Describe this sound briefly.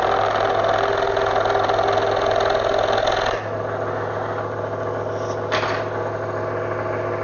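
Scroll saw running and cutting through a sheet of Kydex thermoplastic: a loud, steady machine noise with a steady whine.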